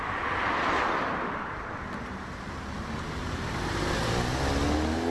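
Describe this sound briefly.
Volkswagen Golf Mk7 GTI/R exhausts under hard acceleration.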